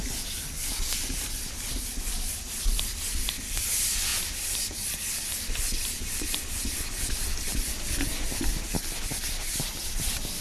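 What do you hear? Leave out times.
Rubbing and scraping strokes on a classroom board, made while the board is written or drawn on or wiped, with a low steady hum underneath.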